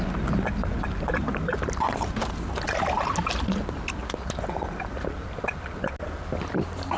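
A person drinking water from a glass close to the microphone: gulps and swallows with many small wet mouth clicks, in two spells of drinking.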